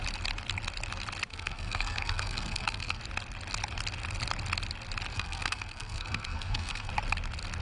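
Rain striking the camera and its microphone on a moving motorcycle: a dense, continuous crackle of sharp clicks over a low rumble of wind and engine.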